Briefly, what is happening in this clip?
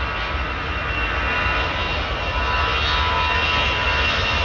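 Taxiing jet airliners' turbofan engines whining.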